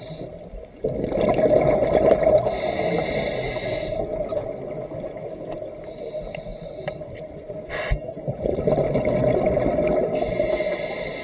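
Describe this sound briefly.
A diver's scuba regulator breathing underwater.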